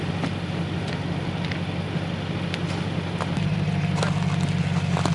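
Four-wheel-drive vehicle's engine running steadily, with scattered small clicks and knocks over it; the engine note grows louder about three and a half seconds in.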